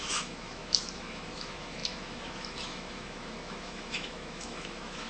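Close-up mouth sounds of eating grilled pork and rice by hand: chewing with several short wet lip smacks and clicks, the sharpest about half a second in. Underneath, the steady hum of a window-type air conditioner's compressor.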